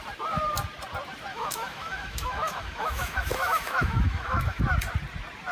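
A flock of geese honking, many short overlapping honks going on all the time, with a few low thuds around three and a half to four and a half seconds in.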